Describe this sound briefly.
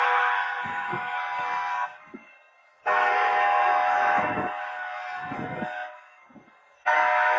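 Railroad crossing wayside horn sounding the standard crossing pattern of two long blasts, one short and one long, a chord of several tones.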